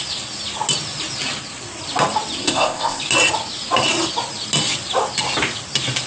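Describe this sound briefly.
Boondi (drops of gram-flour batter) frying in hot oil.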